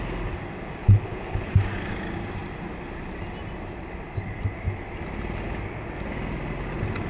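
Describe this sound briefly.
Go-kart engines running during a race, heard from on board a kart, the engine note rising and falling through the laps.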